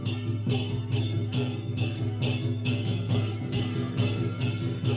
In a small temple, Binaural recordings, Sony PCM D100+ Soundman OKM II
Hsinchu County, Taiwan, 24 September 2017